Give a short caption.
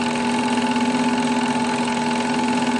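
Sears Tower movie projector running as it shows a reel of home-movie film: a steady motor hum with a slight waver.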